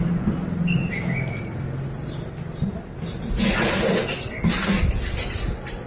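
Packaging rustling and crinkling as a clear plastic wrap is pulled off a cardboard carton, in a few short bursts in the second half.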